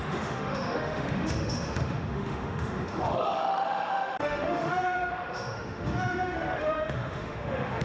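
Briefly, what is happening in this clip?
A basketball game in a large, echoing sports hall: the ball bouncing on the wooden court, many short high sneaker squeaks, and players' and onlookers' voices calling out.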